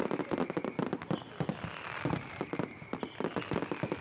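Aerial firework shells bursting in rapid succession: a dense string of sharp bangs, several a second, over a steady crackle.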